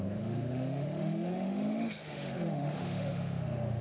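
Subaru Impreza's engine under hard acceleration, revs climbing steadily. About two seconds in the pitch and loudness drop briefly, as at a gear change, and then the revs climb again as the car comes close.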